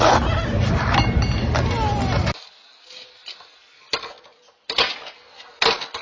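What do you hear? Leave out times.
Skateboard clacks over steady outdoor noise and voices.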